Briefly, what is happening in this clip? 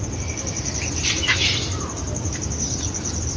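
Steady, high, fast-pulsing insect chirring, with scattered short chirps from small caged birds and a few sharp clicks.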